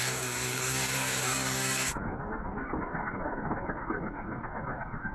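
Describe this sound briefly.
Gas-powered stick blade edger running at high throttle as its blade cuts the lawn edge along a concrete driveway.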